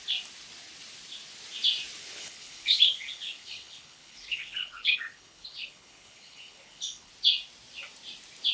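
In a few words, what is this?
bird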